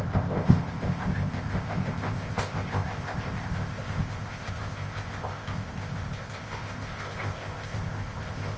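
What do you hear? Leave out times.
RESTA mobile crusher running while it crushes concrete rubble: a steady, low-pitched mechanical rumble with scattered sharp clatters of broken concrete and stone falling off its discharge conveyor.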